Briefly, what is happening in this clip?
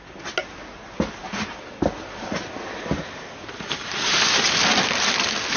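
A string of light knocks and clicks.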